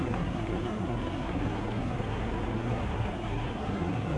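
Motorcycle engine holding a steady high-speed drone in sixth gear at about 165 km/h, its pitch unchanging, under heavy wind rush on the helmet-mounted microphone.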